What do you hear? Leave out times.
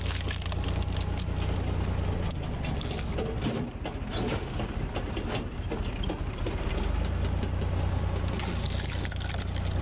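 Tractor-PTO-driven screw cone log splitter boring into logs, the wood cracking and splintering as they split apart, over the steady running of a UTB Universal 445 DT tractor's diesel engine.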